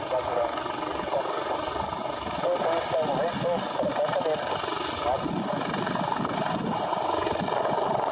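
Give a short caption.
Helibras HM-1 Panther twin-turbine helicopter with a shrouded fenestron tail rotor, running at takeoff power as it lifts into a hover and departs: a loud, steady turbine whine over the beating of the main rotor.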